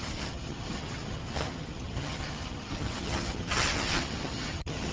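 Wind buffeting the microphone in a snowstorm: a low rumble with soft hissing rustles now and then. The sound drops out for an instant near the end, then the rumble comes back louder.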